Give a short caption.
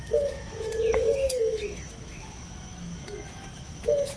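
A dove cooing.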